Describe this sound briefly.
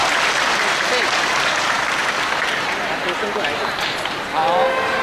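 Crowd applause, a steady even crackle of many hands clapping, with voices faintly mixed in.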